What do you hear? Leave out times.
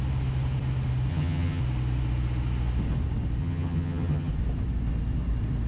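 Kitfox light aircraft's piston engine and propeller running at low power on the ground, heard from inside the cockpit.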